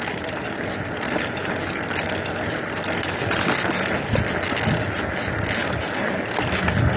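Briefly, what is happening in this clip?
Bicycle being ridden over concrete sidewalk and pavement: steady rolling noise from the tyres, with many small clicks and rattles from the bike.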